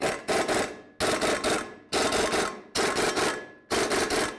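Impact wrench firing in short bursts, about one a second, each a fast hammering rattle, running down the bolts that hold a brake rotor to its hub.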